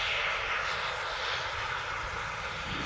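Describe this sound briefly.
C17 steam locomotive and DH45 diesel-hydraulic locomotive hauling a passenger train at a distance.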